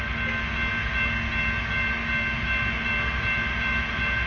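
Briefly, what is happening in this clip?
Diesel engine of a Herzog boom truck idling on a rail crossing, a steady low rumble, under a constant high-pitched ringing tone.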